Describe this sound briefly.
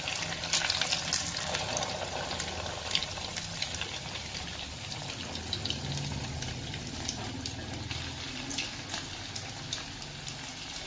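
Bread rolls deep-frying in hot oil over a low flame.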